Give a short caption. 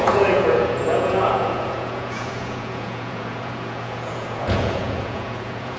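Volleyball rally in a reverberant gymnasium: a volleyball struck by hands and hitting the floor, a dozen or so sharp slaps with an echoing tail.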